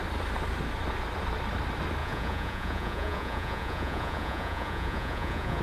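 Steady outdoor background noise: an even hiss over a low rumble, with no distinct event.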